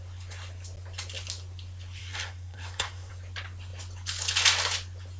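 Thin Bible pages rustling and being turned by hand while a passage is looked up, with one longer, louder page turn about four and a half seconds in. A steady low electrical hum runs underneath.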